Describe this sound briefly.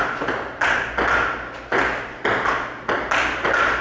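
Table tennis rally.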